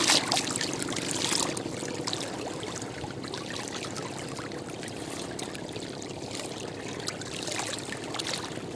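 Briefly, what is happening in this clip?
Small river waves lapping and splashing against a muddy bank, swelling briefly a few times over a steady wash of water.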